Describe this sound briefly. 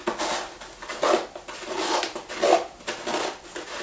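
Laces being untied and pulled loose through the eyelets of new football boots: irregular short rustling, scraping pulls with a couple of sharper snaps.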